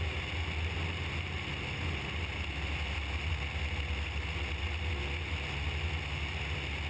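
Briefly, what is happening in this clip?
Van's RV-4 light aircraft's piston engine and propeller running steadily in flight, with air rushing past a camera mounted outside under the fuselage.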